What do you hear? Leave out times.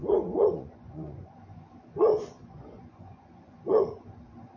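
A dog barking: a quick run of three barks.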